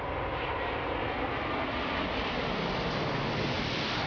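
Airbus A380's four turbofan engines on a low landing approach: a loud, steady jet rush that grows a little brighter and louder toward the end as the aircraft comes overhead.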